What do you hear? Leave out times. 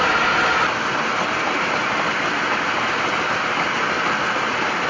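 Motorized mincing machines running steadily as they grind fish into paste, a continuous mechanical whirr that changes abruptly in level several times.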